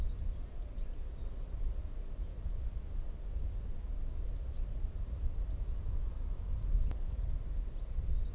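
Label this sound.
wind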